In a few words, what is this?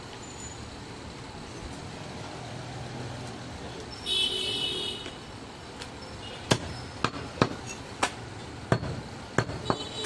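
cleaver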